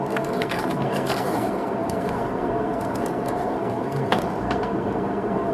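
Handling of a glass nail polish bottle and its cardboard packaging: a few small clicks and rustles, then a single sharper click about four seconds in, over a steady faint hum.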